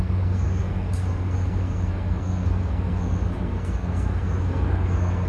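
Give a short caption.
Steady low mechanical hum, with faint high chirps repeating evenly over it.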